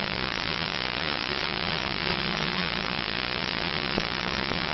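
Steady hiss and a low hum with scattered faint crackling clicks, a sharper click about four seconds in: the background noise of a 1930s optical film soundtrack.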